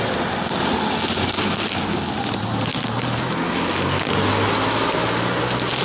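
A vehicle engine idling with a steady low hum, with a few sharp clicks over it, the clearest about halfway through.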